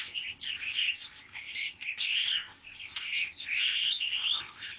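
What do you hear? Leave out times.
A flock of small songbirds chirping and twittering at once, many quick overlapping calls without a break.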